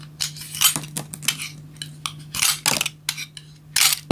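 A blade cutting and scraping PVC insulation off a 10 mm² BYA single-core stranded copper cable: a series of about nine short rasping strokes, the loudest two about four seconds in. A faint low hum runs underneath.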